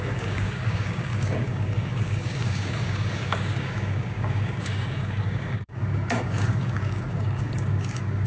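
Wooden spatula stirring and mashing boiled tapioca into thick beef masala in a nonstick pan, with a few light knocks of the spatula against the pan. A steady low hum runs underneath, and the sound breaks off for an instant about five and a half seconds in.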